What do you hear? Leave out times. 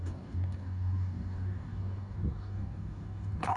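A hatchet chopping down on a Casio pocket calculator lying on a wooden board: about eight sharp, ringing strikes at uneven intervals.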